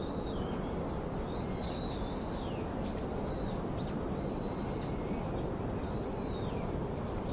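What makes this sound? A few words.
bird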